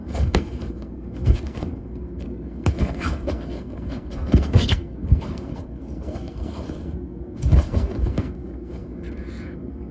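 A kitten playing inside a fabric cat tunnel: the tunnel's thin fabric rustles and crinkles, with several sudden soft knocks as it swats and shifts about.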